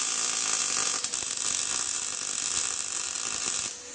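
Electric welding arc crackling steadily as 1/8-inch steel flat bar is welded overhead, with a brief break about a second in. It stops near the end.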